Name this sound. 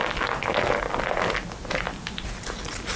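food handling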